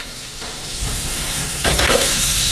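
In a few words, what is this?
spatula on foil pan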